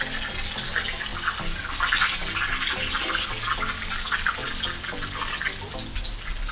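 Sunflower oil sizzling in a kazan as chunks of pork entrecote sear in it, with a steady hiss full of small crackles and spits of the oil.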